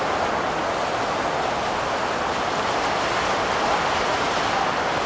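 Blizzard wind: a steady, even rushing noise that holds the same level throughout, without distinct gusts.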